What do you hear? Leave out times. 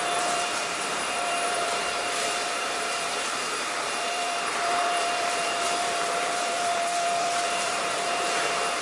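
Alfawise AR182BLDC cordless stick vacuum running with its brushless motor and motorized brush head: a steady high whine over rushing airflow as the head is pushed back and forth over a tile floor picking up debris.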